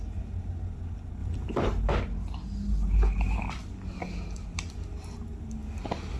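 Two sharp clicks about one and a half seconds in, a third of a second apart, over a low steady hum.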